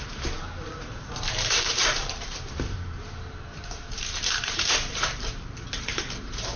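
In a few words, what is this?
plastic wrapping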